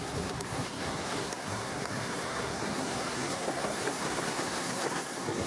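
Large storm-driven lake waves surging and breaking against a concrete seawall, a steady loud rush of churning water, with wind buffeting the microphone.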